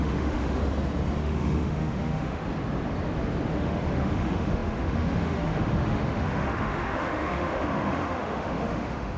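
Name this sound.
traffic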